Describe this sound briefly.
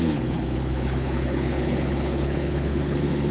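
Turbocharged H22-swapped Honda Civic EK coupe engine heard from inside the cabin while driving.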